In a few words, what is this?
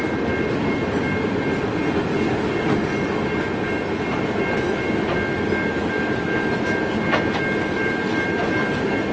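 freight train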